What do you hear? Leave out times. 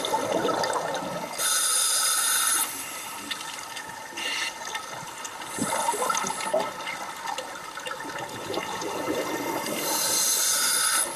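Scuba regulator breathing underwater: a short hiss as air is drawn through the demand valve.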